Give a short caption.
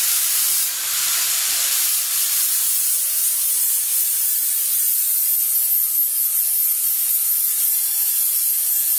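High-speed handheld sanding or grinding tool working the edge of a sheet-metal plate: a steady, hissing rasp with a faint high whine. The tool stops briefly a few times and the whine climbs back up as it restarts.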